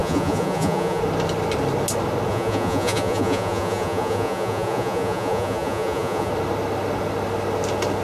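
A steady low mechanical hum from a running appliance, with a few faint, sharp clicks of a screwdriver and small metal tools being handled at the camera's hinge.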